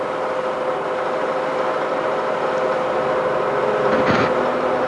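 Film projector running: a steady mechanical whir with a constant hum.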